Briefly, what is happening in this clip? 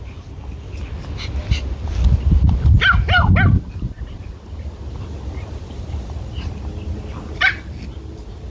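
Small Pomeranian puppies at play giving a handful of sharp, high-pitched yaps.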